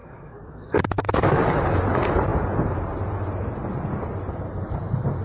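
Missile strike explosion: a sudden blast about half a second in, with a few sharp cracks in quick succession, then a long rumble that slowly dies away.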